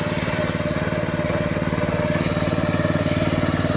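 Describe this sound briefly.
Small engine of a walk-behind power tiller running steadily while it pulls a ridging plough through the soil between crop rows.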